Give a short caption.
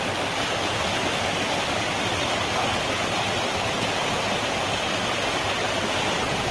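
A shallow rocky stream rushing steadily over stones.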